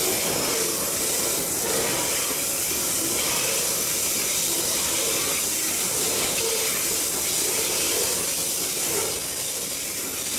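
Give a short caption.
Loaded open coal wagons of a long Babaranjang coal train rolling past: a steady noise of wheels on rail, with irregular clanks and a few faint high squeals.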